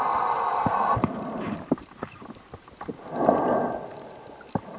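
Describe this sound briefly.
A scuba diver breathing through a regulator underwater.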